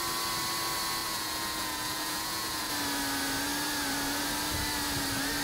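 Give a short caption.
FPV quadcopter's motors and propellers whining steadily, the pitch wavering slightly as the throttle changes, over a heavy rushing hiss.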